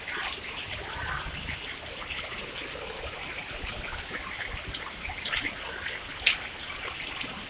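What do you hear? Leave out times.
Steady rain falling on a wet road and puddles: many small drop ticks over an even hiss.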